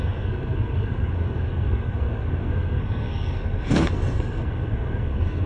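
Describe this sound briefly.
Steady low rumble of a car heard from inside the cabin.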